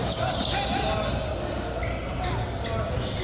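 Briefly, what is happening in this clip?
Basketball bouncing on a hardwood gym floor as a player dribbles, a run of short sharp bounces, over the chatter of many voices echoing in a large gym.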